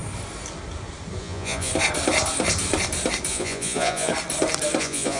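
Rubber inflation bulb of an aneroid blood pressure cuff being squeezed over and over to pump up the cuff. Quick, even strokes of about three a second start about one and a half seconds in.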